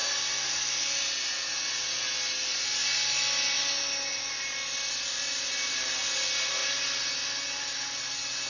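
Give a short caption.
Align T-Rex 250 electric RC helicopter hovering: the steady high-pitched whine of its motor and drivetrain with the rotor buzz.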